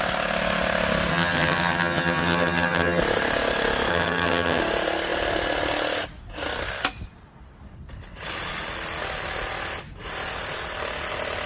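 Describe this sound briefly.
RIDGID 18V brushless cordless jigsaw cutting through plywood, running in long stretches with several short breaks.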